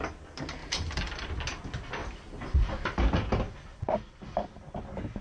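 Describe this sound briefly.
Scattered knocks and bumps of someone moving about inside a small boat cabin.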